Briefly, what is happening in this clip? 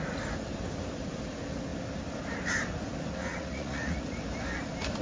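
A few faint bird calls, short and repeated, over a low steady background rumble.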